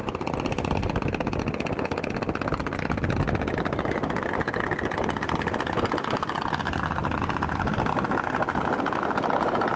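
Engine of a passing motor passenger ferry running, a loud, fast, steady pulse, with a tone in it that slowly drops in pitch over the second half.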